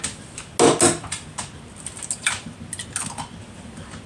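Egg tapped against the rim of a ceramic bowl: two sharp cracks close together about a second in, then a few fainter clicks of eggshell being handled.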